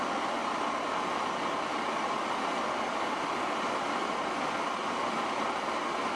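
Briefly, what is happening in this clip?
Homemade turbocharger jet engine running with a steady, loud roar.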